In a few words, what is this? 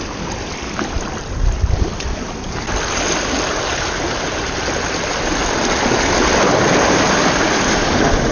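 waves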